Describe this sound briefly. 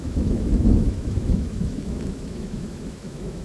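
Heavy rain falling steadily, with thunder.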